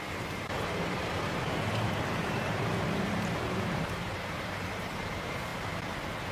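Spiced beef broth simmering in a wok, a steady bubbling hiss. A spatula stirs through the broth, and it is louder from about half a second in until about three and a half seconds in.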